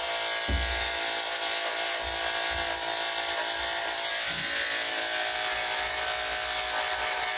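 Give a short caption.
Electric dog-grooming clippers running with a steady hum.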